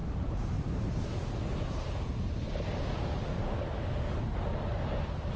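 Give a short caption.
Wind buffeting the action camera's microphone during a fast downhill ride on a ski slope, a steady heavy rumble that surges unevenly, with the hiss and scrape of sliding over packed snow.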